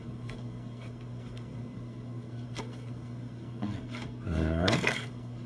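Light taps and rustles of clear plastic deli cups and a paper towel being handled, over a steady low hum. About four and a half seconds in, a short wordless vocal sound with a rising pitch, the loudest thing heard.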